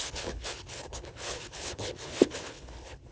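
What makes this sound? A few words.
cloth rubbing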